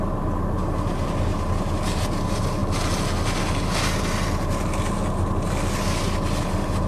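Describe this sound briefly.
Steady hum of an idling car heard inside its cabin, with faint clicks and chewing sounds now and then.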